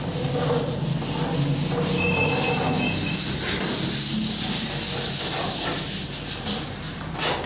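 Scratchy rubbing, like sanding or scraping against a surface, growing louder toward the middle, over a steady low hum.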